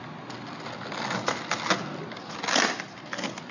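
Skateboard wheels rolling over concrete, then the board clacking hard against the ground about three seconds in and again near the end: a failed attempt at a frontside 180, not landed.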